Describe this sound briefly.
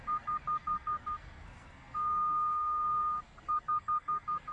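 Radiodetection RD8200 cable and pipe locator receiver beeping in guidance mode: a single high tone sounding in long steady beeps and quick runs of short pulses, changing as the receiver is swept over the pipe's signal.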